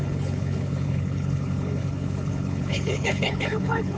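Motor boat's engine running steadily under way, a low even drone.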